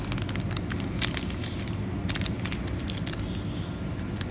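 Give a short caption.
Clear plastic packets of rubber bobber stops crinkling as they are handled and laid on a wooden table, in scattered short crackles over a steady low hum.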